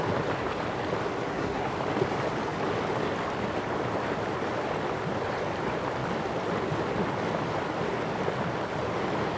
種瓜坑, 成功里, 埔里鎮 - Brook
Brook, In the river, stream
Zoom H2n MS+XY